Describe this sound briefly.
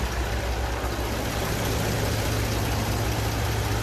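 A Mercedes 12.8-litre inline-six diesel in a Sterling L9500 dump truck, idling steadily with a low rumble.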